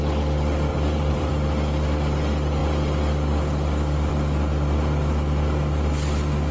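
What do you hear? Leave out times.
Bandit 1590 wood chipper's engine running at a steady speed, an even drone.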